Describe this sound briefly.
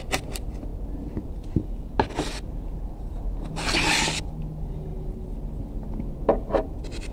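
Hand carving chisel cutting and scraping into a wooden board: light clicks and taps.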